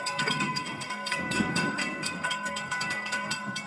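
Railroad grade-crossing warning bell ringing in rapid, evenly spaced strokes as the crossing gates come down. The ringing cuts off at the very end.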